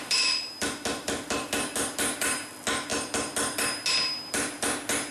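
Hand hammer striking white-hot steel cable on an anvil, a fast steady run of about four blows a second with the anvil ringing between them, forge welding the cable's end shut. The blows pause briefly twice, about half a second in and about four seconds in.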